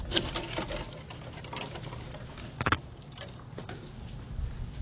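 Scattered clicks, knocks and rustles from a climber moving in a tree, with one sharper knock about three seconds in.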